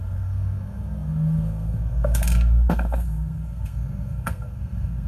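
A coin clicking and tapping against a small metal clamp holder as it is handled and reseated: a cluster of light clicks about halfway through, then two single clicks, over a steady low rumble.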